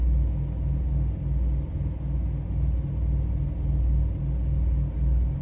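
Semi truck's diesel engine idling, a steady low rumble with a regular throb, heard from inside the cab.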